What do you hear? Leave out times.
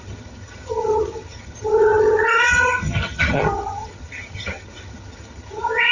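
Domestic cat meowing several times.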